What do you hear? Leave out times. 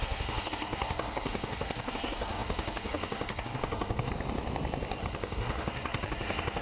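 Helicopter flying.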